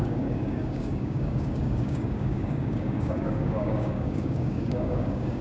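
Steady low mechanical hum of split air-conditioner outdoor units running, with faint voices in the background partway through.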